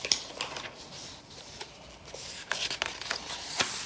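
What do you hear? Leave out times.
A hand handling the paper pages of a hardcover picture book: soft rustles and scattered small taps as a page is gripped and turned.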